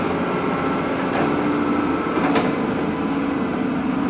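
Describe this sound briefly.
Diesel engine of a rail-mounted excavator running steadily with a hydraulic hum as the machine swings and raises its boom, with a few faint knocks.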